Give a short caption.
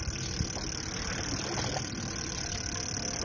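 Steady motor noise that runs on evenly, mixed with a dense hiss of wind and sea.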